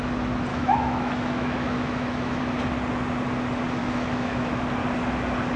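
Steady hiss of traffic on a wet street with a constant low hum under it. A dog gives one short yip about half a second in.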